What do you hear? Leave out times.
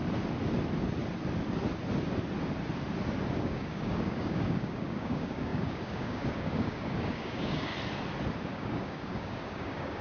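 Steady road and wind noise of a car being driven, a rumbling hiss with wind buffeting the microphone.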